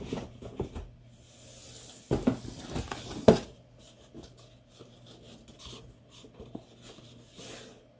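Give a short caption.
Cardboard boxes being handled: flaps and sides scraping and rustling, with scattered knocks.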